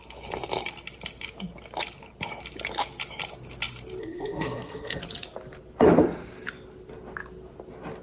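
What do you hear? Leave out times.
A person sipping and swallowing a drink from a clear plastic cup.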